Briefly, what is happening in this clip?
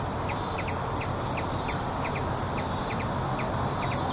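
Backyard insects chirping in a rapid, evenly pulsed rhythm with a high buzz.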